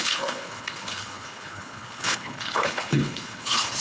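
A few light wooden knocks and taps as a wooden plaque with glued-on wooden block feet is handled and set against the table, the loudest a dull knock about three seconds in.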